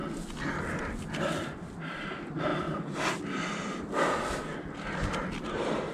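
A person breathing hard close to the microphone, quick rasping breaths about every half second.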